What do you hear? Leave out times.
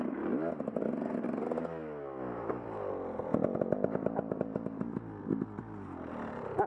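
Two-stroke enduro motorcycle being ridden hard, its engine pitch climbing and dropping over and over as it accelerates and shifts.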